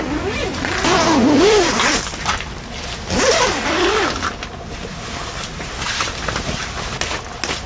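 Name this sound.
zipper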